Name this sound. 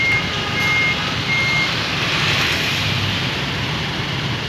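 reversing alarm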